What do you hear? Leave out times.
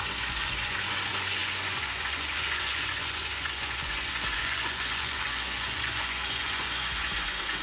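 Sea bream shallow-frying in hot oil in a non-stick frying pan: a steady sizzle, with the fish turned over now and then with a fork.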